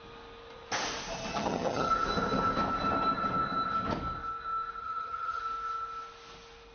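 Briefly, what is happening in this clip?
Sliding doors of an Osaka Metro 25 series subway car closing before departure.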